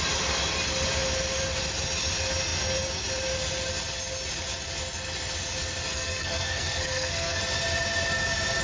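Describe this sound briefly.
Freight cars of a manifest train rolling past on a tight curve, their steel wheel flanges squealing against the rail in several long, steady high tones over a continuous low rumble of wheels on track.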